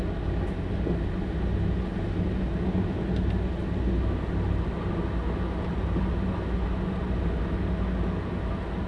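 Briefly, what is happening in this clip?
Stadler Class 755 FLIRT bi-mode train running under diesel power, heard from inside beside its engine power pack: a steady running rumble with a faint engine hum.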